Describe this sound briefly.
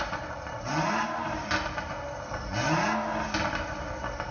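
BMW 435i's turbocharged 3.0-litre inline-six through an Armytrix valvetronic exhaust.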